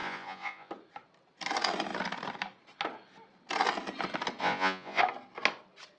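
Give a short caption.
Small wooden hand plane cutting a groove along the edge of a red oak panel: three long scraping strokes, with light knocks of the plane between them.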